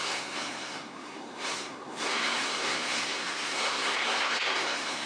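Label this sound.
plastic bag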